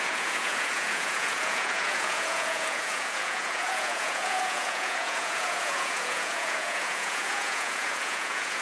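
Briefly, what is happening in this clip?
A theatre audience applauding steadily and loudly.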